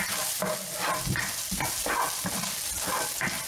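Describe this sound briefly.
Chopped garlic sizzling in hot oil in a non-stick frying pan, with a spatula stirring and scraping across the pan in repeated short strokes over the steady hiss of the frying.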